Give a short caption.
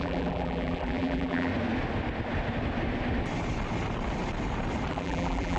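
Passenger train running fast, heard from the open doorway of a coach: a loud, steady rush of wheel and track noise.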